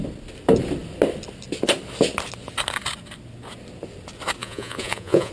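Irregular footsteps with light knocks and scrapes, some of them sharp. They come about every half second at first, ease off in the middle, and pick up again near the end.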